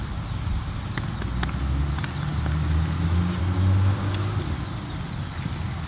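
Steady low rumble of a distant engine, a little louder about three and a half seconds in, with a few faint clicks between a half and two seconds in.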